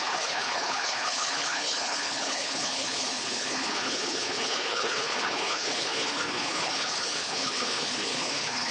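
Pro stock dirt-track race car engines running hard at racing speed as the cars circle the oval, a steady, loud blend of several engines, with voices over it.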